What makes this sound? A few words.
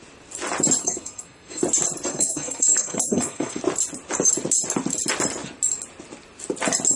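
dog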